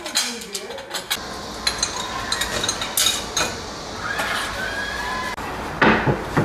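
Wooden spoons and spatulas clattering and knocking as they are dropped into a ceramic utensil holder, in a run of short clicks, with one louder knock near the end.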